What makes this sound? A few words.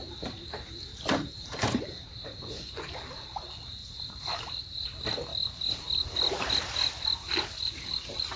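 insect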